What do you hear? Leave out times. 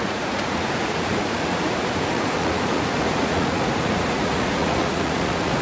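Ocean surf breaking and washing in.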